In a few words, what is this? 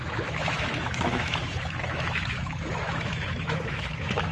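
water splashing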